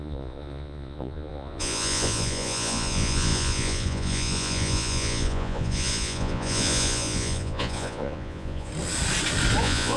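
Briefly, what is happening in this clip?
Boat engine running with a low rumble underneath.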